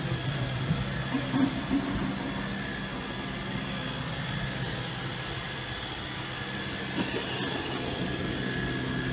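iRobot Roomba robot vacuum running on a hardwood floor: a steady mechanical hum of its motors and brushes, with a few faint clicks.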